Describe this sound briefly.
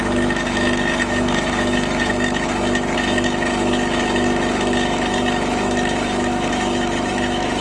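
Electric vacuum pump running steadily, pulling a vacuum through a filter flask for a slow vacuum filtration.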